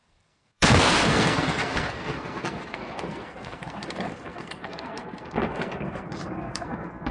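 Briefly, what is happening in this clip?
A very close lightning strike.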